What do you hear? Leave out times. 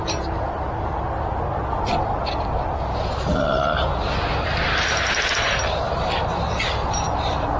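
Dry reeds rustling and crackling as they are pushed and handled, over a steady low rumble.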